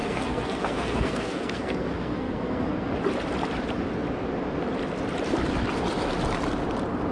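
Shallow river current rushing steadily over stones and gravel.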